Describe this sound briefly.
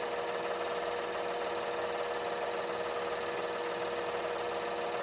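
8mm film projector running: a steady mechanical whirr with a strong, even hum that holds unchanged throughout.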